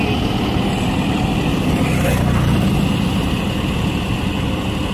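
John Deere 5405 CRDI common-rail diesel tractor running steadily under load as it pulls a rotavator through a flooded paddy field, heard from a distance, swelling briefly about two seconds in.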